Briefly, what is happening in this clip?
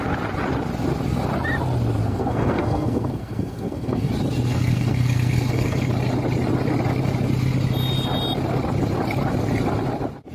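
Honda SP single-cylinder motorcycle engine running steadily under way, heard over rushing wind and road noise.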